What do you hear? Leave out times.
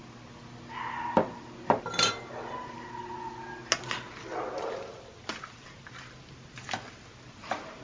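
A spoon clinking and scraping against a stainless steel mixing bowl while vegetables are tossed in a marinade: a string of sharp clinks.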